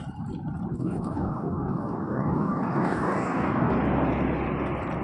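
Steady rushing wind noise on the camera microphone of a bicycle coasting downhill, mixed with the hum of its tyres on the asphalt; it swells a little in the middle.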